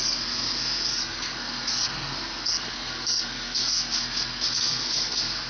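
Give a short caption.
A naked nestling bird begging with thin, high-pitched peeps.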